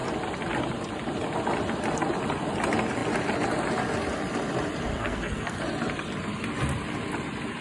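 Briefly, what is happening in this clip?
Heavy rain falling steadily, a continuous even hiss of rain heard from behind a window.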